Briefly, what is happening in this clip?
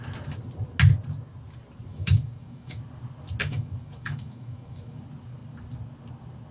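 Computer keyboard keystrokes, scattered and irregular.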